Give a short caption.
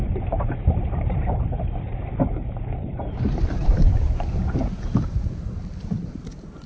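Wind buffeting the microphone and water lapping against a bass boat's hull, a steady low rumble, with scattered knocks and rattles from handling a caught fish and tackle.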